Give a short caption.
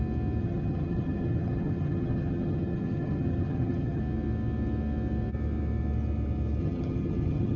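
Jet airliner's turbofan engines at climb power just after takeoff, heard inside the cabin: a loud, steady rumble with a steady whine of several tones over it.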